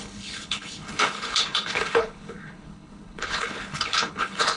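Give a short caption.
Irregular clacks, knocks and rustling as airsoft replica guns and a plate carrier are handled, with hands rubbing together; one sharp knock late on is the loudest.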